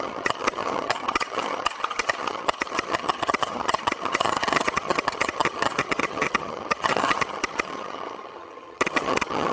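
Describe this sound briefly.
Firework display heard from the launch site: a dense, continuous stream of sharp crackles and bangs from launching and bursting fireworks.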